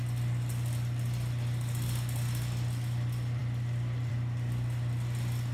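Genie ProMax 1/3 HP chain-drive garage door opener running with the door disconnected: a steady, fairly quiet motor hum as it drives the chain and trolley along the rail.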